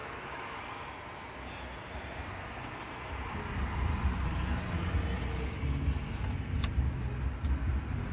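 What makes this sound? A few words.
truck cab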